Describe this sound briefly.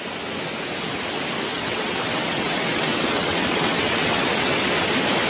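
Rushing water of a woodland brook pouring over rocks and a small waterfall: a steady, even rush that fades in gradually and grows louder.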